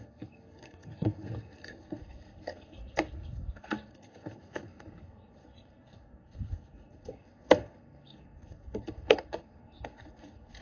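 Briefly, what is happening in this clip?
Irregular sharp clicks and taps of food scraps being cut into small pieces inside a takeout container, with bursts of low rumble from handling.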